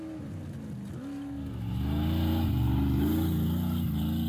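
Off-road racing vehicle engines revving hard, the pitch swinging up and down as the throttle is worked. About two seconds in, a louder, deeper-sounding engine takes over.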